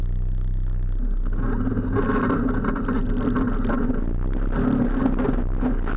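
ATV engine idling low, then throttled up about a second in, its note stepping higher and running steadily as the quad rolls forward slowly.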